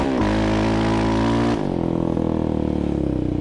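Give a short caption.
Yamaha Raptor 700R sport ATV's single-cylinder four-stroke engine being ridden through an aftermarket Monster exhaust, its revs rising and falling with the throttle.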